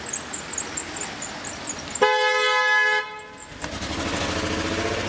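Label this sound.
car horn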